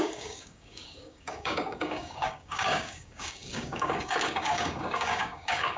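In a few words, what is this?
ratchet wrench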